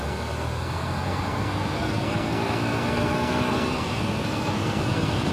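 Motorcycle engine running steadily while the bike is ridden at speed, its note rising a little near the end.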